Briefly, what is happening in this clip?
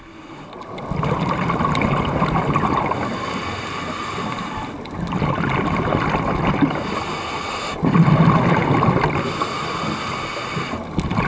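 Muffled underwater noise heard through a camera housing.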